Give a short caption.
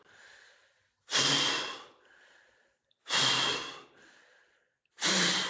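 A man breathing hard close to the microphone.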